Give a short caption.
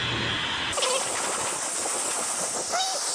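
Dyson Supersonic hair dryer running steadily, blowing a dog's coat dry after its bath.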